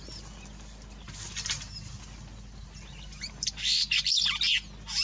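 Donaldson-Smith's sparrow-weaver calling: scattered short chirps, then a loud burst of harsh, chattering chirps about three and a half seconds in, with one more short burst soon after.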